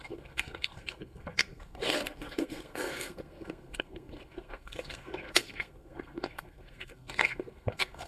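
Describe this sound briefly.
Close-miked eating of soy-braised bullfrog: a steady run of short mouth clicks and smacks as the meat is bitten and chewed.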